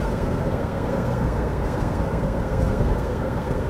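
Steady road noise of a moving car heard from inside the cabin: tyre and engine rumble, even throughout.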